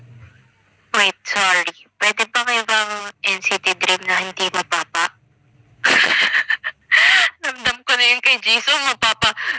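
A person's voice, loud and high, in short pitched phrases with wavering pitch, starting about a second in. A low steady hum stops about half a second in.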